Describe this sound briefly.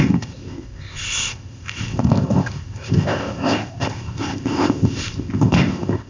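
Labrador retriever puppy gnawing on the rim of a plastic bucket: scattered clicks and scrapes of teeth on plastic.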